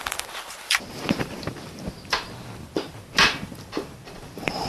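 Sharp clicks and knocks, about eight in five seconds, as a Ford flathead V8's crankshaft and main bearing caps are handled during bottom-end assembly. The loudest knocks come about a second in, about three and a half seconds in, and near the end.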